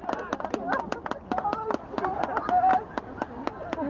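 Hands clapping, a quick uneven run of sharp claps, with voices calling out over them: spectators applauding a goal.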